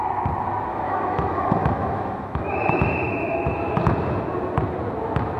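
Volleyball bounced several times on a wooden gym floor before a serve, a run of sharp thuds. Partway through, a referee's whistle is blown once for about a second, the signal to serve.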